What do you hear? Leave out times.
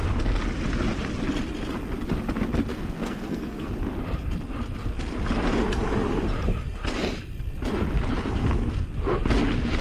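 Mountain bike descending a dirt freeride trail, heard from a camera riding along: a steady rumble of wind and tyres on the ground, broken by frequent knocks and thuds from bumps and landings.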